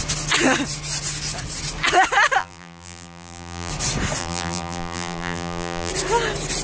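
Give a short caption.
Plastic ice scraper rasping frost off a truck's window glass in repeated short strokes, over a steady low hum.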